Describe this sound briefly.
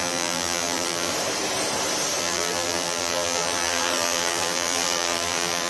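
Homemade forced-air barrel wood stove running at full blast: a loud, steady rush of blown air and fire with a faint high whine on top.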